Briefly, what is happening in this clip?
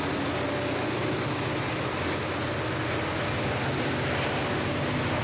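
Two Norfolk Southern EMD diesel locomotives running as they approach and pass at trackside, their engines giving a steady drone.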